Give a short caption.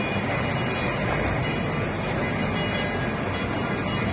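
Wire mesh coating machine running, with steady, even machine noise and a faint constant hum, as the coating liquid in its tank is kept churning.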